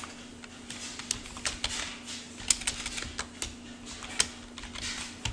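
Typing on a computer keyboard: an uneven run of individual keystrokes that begins about a second in and stops shortly before the end.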